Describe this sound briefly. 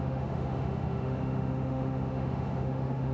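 Tecnam Sierra's Rotax 912 flat-four engine and propeller droning steadily, heard from inside the cockpit on final approach.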